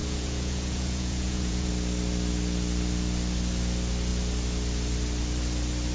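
Steady videotape hiss with a low, even electrical hum from a transfer of an old video master, with no other sound.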